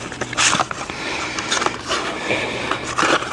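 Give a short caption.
Light handling noises, a few soft clicks and rustles, as a Starlink power supply and its strapped cable are lifted out of the box and unwrapped.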